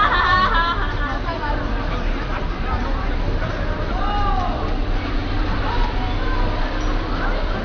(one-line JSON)
{"title": "cologne, dagobertstr, at catholic elementary school - cologne, dagobertstr, catholic elementary school", "date": "2009-06-19 12:42:00", "description": "break time in the morning, kids playing soccer and joking around, cars passing by\nsoundmap d: social ambiences/ listen to the people - in & outdoor nearfield recordings", "latitude": "50.95", "longitude": "6.96", "altitude": "53", "timezone": "Europe/Berlin"}